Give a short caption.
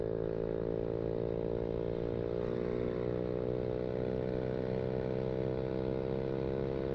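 Honda Beat automatic scooter with a stock engine running through an aftermarket racing exhaust. After brief clips of it passing by, it is heard from the rider's seat pulling steadily.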